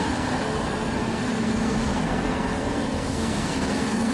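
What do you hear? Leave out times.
Volvo EC 480E long-reach excavator's diesel engine running under hydraulic load as the triple boom lowers and the machine swings, its engine note rising at times.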